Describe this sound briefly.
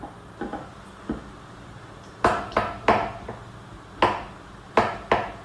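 Kitchen knife chopping canned whole peeled tomatoes on a cutting board: irregular sharp knocks, single or in quick runs of two or three, each with a short ring.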